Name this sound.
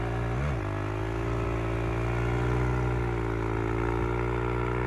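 dirt bike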